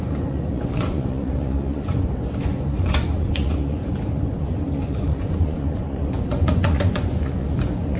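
Cheddar being scraped over a cone-shaped stainless steel grater in short, irregular strokes, with a cluster of clicks near the end as the grater is lifted off the cutting board. Heavy rain runs as a steady low rush behind it.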